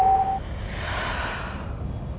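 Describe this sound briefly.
A single steady, nearly pure high tone, like a whistle, held with a slight waver.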